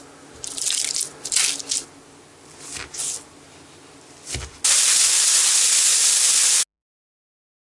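A metal potato masher squishing through steamed sweet potato in several short bursts, then a plastic dough scraper cutting sweet potato dough with a soft knock on a wooden board. About four and a half seconds in comes a loud, steady hiss lasting two seconds that cuts off abruptly into silence.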